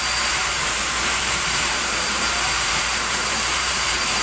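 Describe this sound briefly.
Pet grooming blower dryer running steadily, a loud rushing hiss of air with a faint high whistle.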